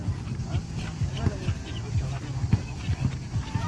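Outdoor gym equipment in use: a few sharp metal knocks and clicks from the handles, pivots and seats, over background voices.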